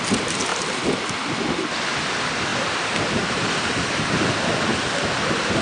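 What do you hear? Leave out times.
Dry brushwood and dead twigs crackling and rustling as they are handled.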